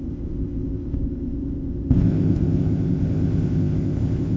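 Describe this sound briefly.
Steady low rumble of a Boeing 737 jet airliner's cabin during descent: engine and airflow noise heard inside the passenger cabin.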